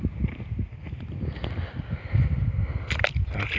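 Wind rumbling on the phone microphone with footsteps and handling noise on dry ground, and a few sharp clicks about three seconds in.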